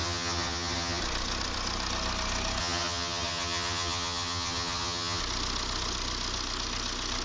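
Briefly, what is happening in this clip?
BMW N47D20 four-cylinder turbodiesel idling steadily, making the engine noise that the customer took for a stretched timing chain; the mechanic is not sure it comes from the chains.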